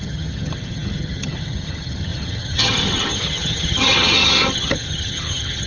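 Air blown through a long pipe into a wood cooking fire: a breathy rushing hiss that starts suddenly about two and a half seconds in and is loudest for half a second near the middle. Before it, only faint crackles from the burning wood.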